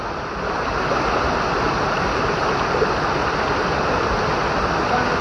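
Steady rushing water of a small waterfall pouring into a rock pool, an even hiss with no breaks.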